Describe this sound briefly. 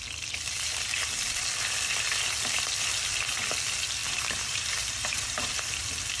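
Garlic, onion and ginger sizzling in hot oil in a nonstick wok, stirred with a wooden spatula that scrapes and taps the pan.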